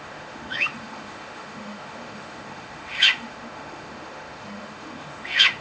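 Budgerigars giving three short, sharp chirps about two and a half seconds apart, the second and third louder than the first.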